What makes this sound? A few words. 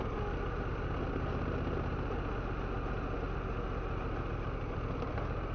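motorcycle engine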